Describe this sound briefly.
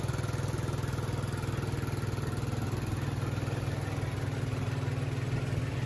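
1968 Cub Cadet 125's single-cylinder Kohler engine on a cold start, the first since last fall.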